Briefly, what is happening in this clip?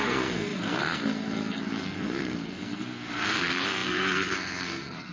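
MX2-class motocross dirt bikes revving hard around the track, the engine pitch rising and falling with throttle and gear changes.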